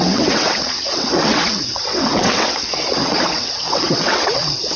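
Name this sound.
water splashing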